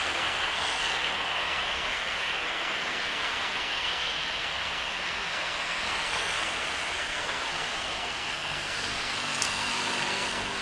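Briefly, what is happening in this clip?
Distant CFM56 jet engines of a Boeing 737-400 freighter on final approach: a steady rushing roar with a high whine over it.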